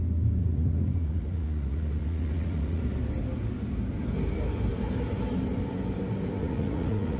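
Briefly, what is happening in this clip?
Steady low engine drone and tyre noise heard from inside a moving vehicle on a wet road.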